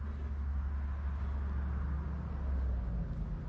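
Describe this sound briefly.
A passing road vehicle.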